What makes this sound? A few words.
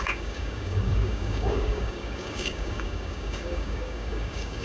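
handling noise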